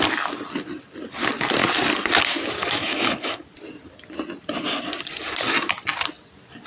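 Clear plastic cookie tray and wrapper crinkling and crackling as it is handled, in irregular bursts with short pauses.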